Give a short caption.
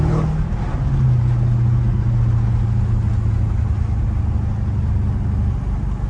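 Dodge Charger Scat Pack's 392 (6.4-litre) HEMI V8 heard from inside the cabin while driving. It starts with a deep low-rev drone.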